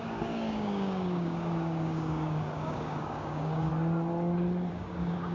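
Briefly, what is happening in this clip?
Race car engines lapping a circuit, their note rising and falling over and over as the cars accelerate, shift and brake.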